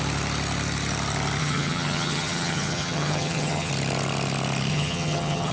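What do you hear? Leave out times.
Light aircraft's Corvair six-cylinder engine and propeller running steadily at low power as the plane taxis past.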